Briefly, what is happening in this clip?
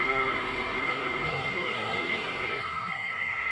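Small two-stroke motorcycle engine, heard from the rider's seat.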